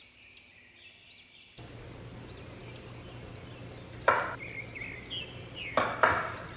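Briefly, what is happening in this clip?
Small birds chirping over and over in the background.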